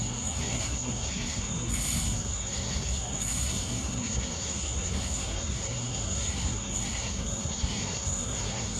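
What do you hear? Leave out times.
Night insect chorus.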